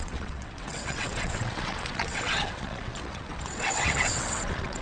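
Wind rumbling on the microphone over water sloshing around a kayak, with scattered small splashes and knocks.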